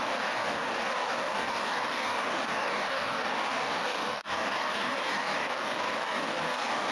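Tall jet fountain spraying, its water falling back into the basin as a steady, even rush, with a momentary dropout a little over four seconds in.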